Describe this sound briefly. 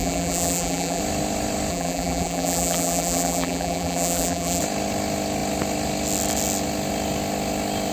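A steady low mechanical hum.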